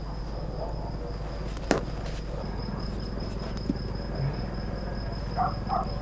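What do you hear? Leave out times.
Crickets trilling in the grass as one steady high-pitched tone, with a few sharp clicks.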